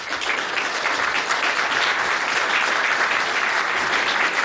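An audience applauding, many people clapping at once; the applause builds over the first second and then holds steady.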